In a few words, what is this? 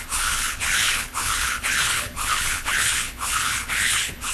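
rubbing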